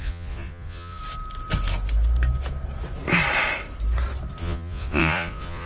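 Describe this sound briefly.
Scattered metal clicks, clinks and knocks from hands working a motorcycle's rear wheel, axle and chain into place.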